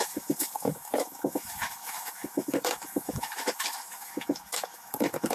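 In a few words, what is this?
plastic packaging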